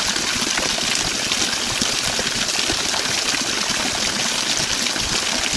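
Steady rushing of a waterfall and small cascades spilling over a stone ledge: a constant, even wash of falling water.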